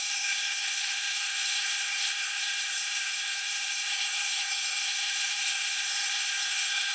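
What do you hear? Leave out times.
Metal lathe running under cut with a steady high-pitched whine and hiss as the tool faces and turns a metal disc blank.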